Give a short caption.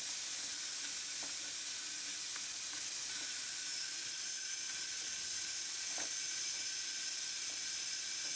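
Compressed air hissing steadily through an air-powered Vacula vacuum tool as it sucks old brake fluid out of a master cylinder reservoir, with a few faint knocks.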